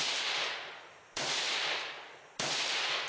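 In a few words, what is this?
rifle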